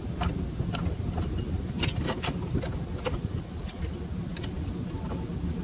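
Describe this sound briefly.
Light metallic clicks and clinks, scattered irregularly, as the brake shoe and its spring hardware are worked off a golf cart's rear drum brake, over a steady low rumble.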